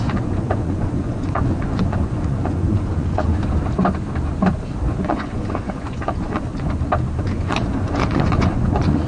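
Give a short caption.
Inside the cabin of a 2020 Toyota RAV4 XLE driving over a rough dirt trail: a steady low rumble of engine and tyres, with frequent irregular sharp clicks and knocks from the car jolting over the uneven ground.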